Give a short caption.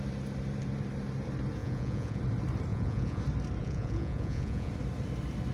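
Car engine and road noise heard from inside the cabin while driving a winding road.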